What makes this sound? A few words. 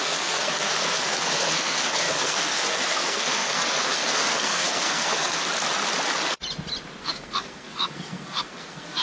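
fountain water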